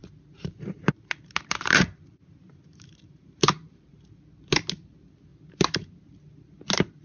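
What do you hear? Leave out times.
Hands squishing, stretching and poking slime.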